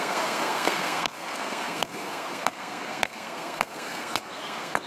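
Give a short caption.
A hand axe chopping kindling sticks against a rock.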